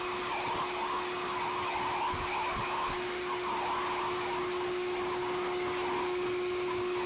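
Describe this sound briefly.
An electric blower runs loud and steady at close range, blowing air into a dog's face, with a fixed whine under a rushing noise.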